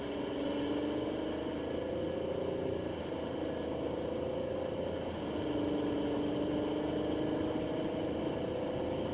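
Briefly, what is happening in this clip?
Toyota Tundra's 3.4-litre twin-turbo V6 pulling under acceleration through a full cat-back exhaust and cold air intake, heard from microphones at an intake filter and at the exhaust tip.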